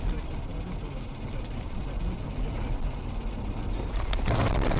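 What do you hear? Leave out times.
Car's engine and road noise heard from inside the cabin.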